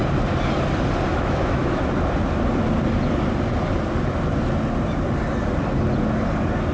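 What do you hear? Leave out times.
Car ferry Fosen's diesel engines and propulsion running with a steady low rumble and hum as the ferry manoeuvres.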